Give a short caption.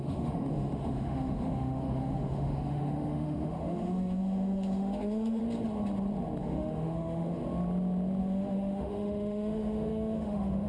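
Turbocharged Volkswagen Corrado race car's engine heard from inside the cabin under hard racing use. Its pitch climbs and drops with gear changes and lifts off, held high for a long stretch mid-way.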